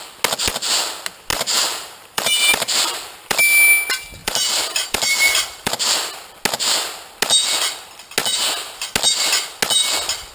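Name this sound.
gunshots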